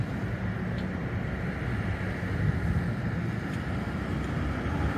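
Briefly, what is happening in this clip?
NGT8D low-floor articulated tram with three-phase AC drive running past, a steady rolling and drive noise with low rumble, mixed with road traffic.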